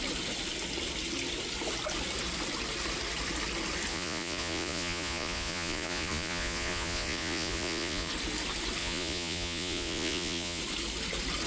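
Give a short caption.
Steady trickle and splash of running water in a backyard koi pond, where water spills down from the upper pond into the lower pool.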